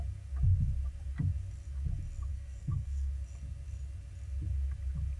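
Steady low rumble of wind and choppy water around a bass boat, broken by irregular dull thumps of waves knocking against the hull, with a faint steady hum underneath.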